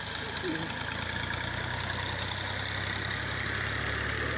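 An engine running steadily at idle: an even, low hum that holds unchanged, with a hiss above it.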